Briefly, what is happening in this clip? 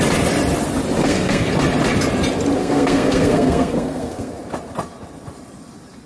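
Steam train coasting past at medium speed.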